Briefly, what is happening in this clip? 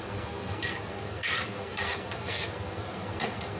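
Metal spatula scraping and clinking against a large aluminium wok as a cashew-nut stir-fry is stirred, a dozen or so irregular clinks over a steady low hum.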